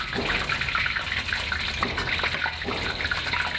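Pieces of boiled chicken deep-frying in hot oil in a wok: a steady sizzle with scattered crackles and pops.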